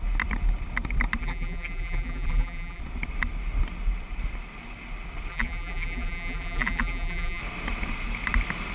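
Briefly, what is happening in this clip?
Racing BIG Bobby-Car rolling fast downhill on asphalt: a steady low rumble from wind on the microphone and the rolling wheels, with frequent sharp clicks and rattles from the plastic car over the road surface.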